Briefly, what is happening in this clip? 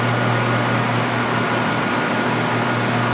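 Room tone: a steady background hiss with a low, unchanging hum and nothing else happening.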